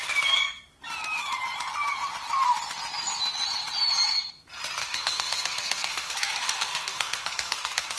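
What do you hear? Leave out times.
Walking, talking plush hamster toys: a fast clicking rattle from their motorised walking gears, mixed with a high-pitched voice replaying the recorded words.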